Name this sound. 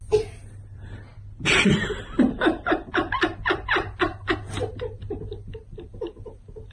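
laughter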